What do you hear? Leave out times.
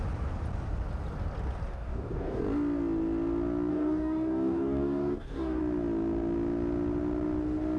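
Motorcycle engine running loud, its pitch climbing and dropping as the throttle is worked.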